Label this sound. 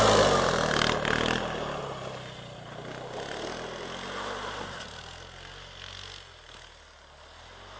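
ATV engine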